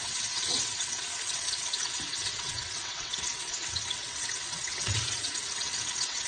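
Sliced onions sizzling in hot oil in an aluminium pressure cooker: a steady hiss.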